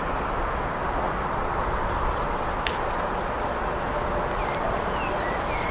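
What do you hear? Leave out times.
Small birds chirping now and then over a steady low rumble, with a single locomotive running light and approaching from a distance.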